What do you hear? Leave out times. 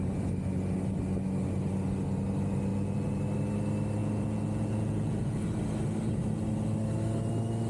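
Kawasaki Z900's inline-four engine running under way.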